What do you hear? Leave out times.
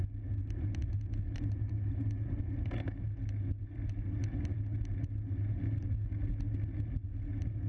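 Road bicycle being raced at speed: a steady low rumble of wind and tyres on the road, with scattered short clicks.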